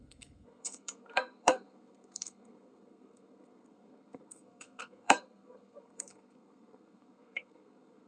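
Irregular light clicks and taps, about a dozen of them, spread unevenly, the sharpest about five seconds in.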